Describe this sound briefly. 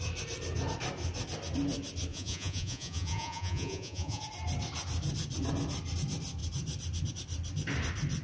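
Graphite pencil shading on paper in rapid back-and-forth strokes, faint.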